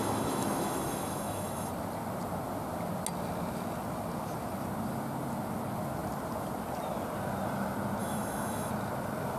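Steady low outdoor background rumble, with one sharp click about three seconds in.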